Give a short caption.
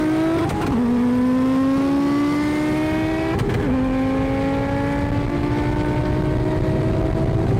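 A car engine at full throttle, heard from inside a car, pulling hard through the gears.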